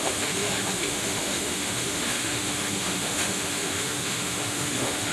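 Food frying in hot oil: a steady sizzle.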